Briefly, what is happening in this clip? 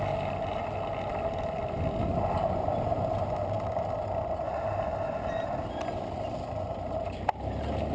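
Steady wind and road noise picked up by a camera riding on a moving bicycle, heard as a constant rumbling hiss.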